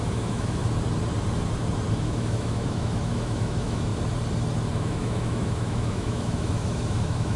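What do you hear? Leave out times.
Cessna 172's piston engine and propeller drone steadily in flight, heard from inside the cabin as a loud, even low hum with wind noise over it.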